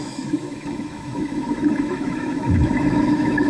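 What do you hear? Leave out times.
Underwater gurgling and rushing of scuba exhaust bubbles, uneven in level, over a faint steady hum.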